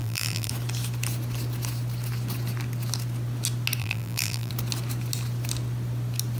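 Small sharp metallic clicks and ticks of a precision screwdriver bit working small screws into a folding knife's titanium handle scales, irregular and spaced out, with a louder click about half a second in and another near the end.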